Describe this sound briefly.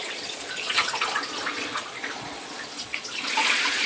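Hand-held shower spraying water onto the bathtub floor and a wet cat, a steady rushing hiss that turns quieter and more uneven.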